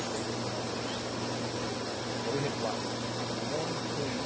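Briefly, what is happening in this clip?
Outdoor ambience.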